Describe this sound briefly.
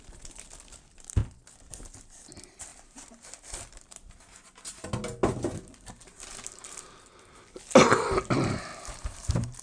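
Thin plastic wrapping crinkling and rustling as it is handled and pulled off a subwoofer cabinet, with a few dull knocks from the cabinet being moved.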